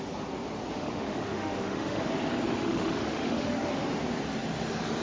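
Street traffic with a nearby vehicle engine running, a low hum with a steady pitched drone that grows louder around the middle.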